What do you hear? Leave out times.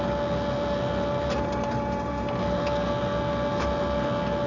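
Photocopier running: a steady mechanical hum with a high whine that starts suddenly.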